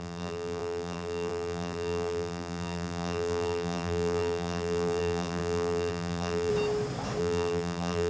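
CO2 surgical laser sounding its emission tone: a run of steady low beeps, each about half a second long and coming about one and a half a second, with a short pause about two and a half seconds in. Each beep marks the laser firing a pulse. A steady hiss runs underneath.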